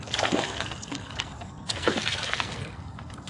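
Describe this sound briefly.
Water sloshing and splashing in several separate bursts over a steady outdoor background.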